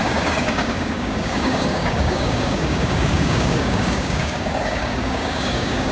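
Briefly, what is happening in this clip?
CN freight train cars passing at full speed: a loud, steady rumble with the clatter of steel wheels over the rail joints.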